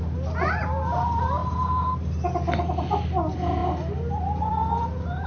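A flock of backyard hens clucking, with several long drawn-out calls one after another.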